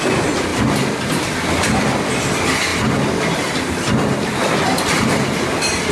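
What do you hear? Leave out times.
Sheet-metal forming machinery running: a steady mechanical clatter from roll-forming lines.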